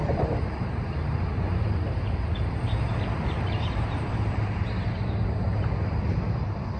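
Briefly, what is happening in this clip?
Night outdoor ambience: a steady low rumble with scattered short high-pitched chirps of night insects and birds.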